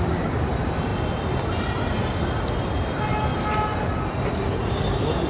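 Steady low rumbling background noise at an even level, with faint voices and a few light clicks.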